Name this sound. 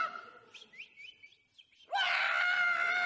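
scream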